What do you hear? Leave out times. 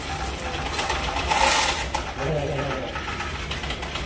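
Coins clattering and a motorised counting mechanism running inside a bank's coin deposit machine as it takes in coins.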